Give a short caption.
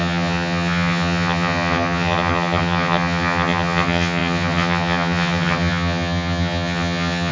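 Vermeer HG4000 horizontal grinder running steadily under load: its diesel engine drones while the mill grinds waste wood.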